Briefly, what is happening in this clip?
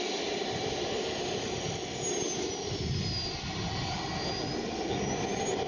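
Turbine engine of a giant-scale RC Tornado model jet running as it taxis across grass: a steady jet roar with a high whine that falls and rises in pitch.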